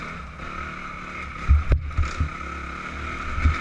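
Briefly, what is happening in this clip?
Honda CRF250X four-stroke single-cylinder dirt-bike engine running under throttle on a rough trail, with dull knocks from the bike going over bumps.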